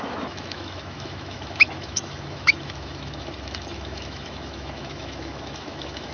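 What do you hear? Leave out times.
Steady outdoor background noise with a few short, sharp chirps from small birds scattered through it.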